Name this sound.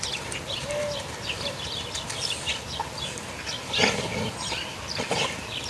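ambience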